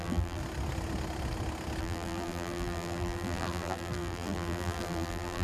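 A car engine running steadily as the car rolls slowly along a potholed asphalt road: a constant low rumble with a steady hum.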